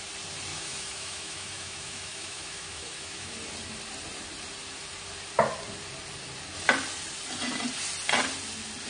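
Onion-chilli paste frying with a steady sizzle in a terracotta pot as boiled potato pieces go in. In the second half a steel ladle starts stirring, clinking sharply against the clay pot three times.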